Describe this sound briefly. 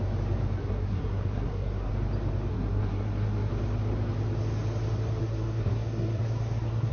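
Interior sound of a Volvo B9TL double-decker bus on the move: its six-cylinder diesel engine drones steadily with road noise.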